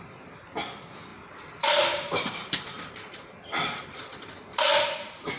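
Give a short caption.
Loaded barbell set down on a rubber floor pad during deadlift reps.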